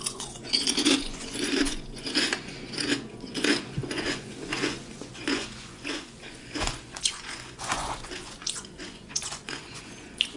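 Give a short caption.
Close-miked chewing and crunching of kettle-cooked potato chips: a steady run of crisp crunches and chews.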